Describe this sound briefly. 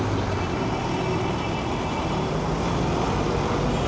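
Heliopolis tram running along street track amid steady city traffic noise.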